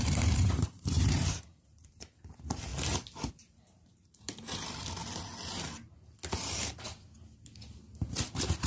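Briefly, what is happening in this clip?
Cardboard box being handled and its packing tape scraped, cut and torn open, in irregular bursts of scratchy tearing.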